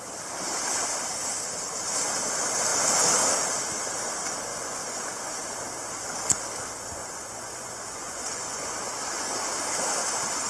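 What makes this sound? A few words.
waves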